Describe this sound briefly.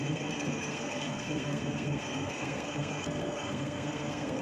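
Edgwick metal-turning lathe running under power with its tool cutting a steel bar: a steady mechanical hum and whine from the geared drive, with the hiss and chatter of the cut.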